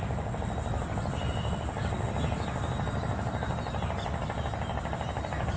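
Outdoor ambience: a fast, steady insect trill over a constant low rumble.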